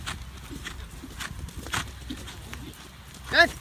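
Hoofbeats of a horse on grass turf, irregular dull thuds as it comes back from a canter toward a trot. A short call from a person's voice near the end.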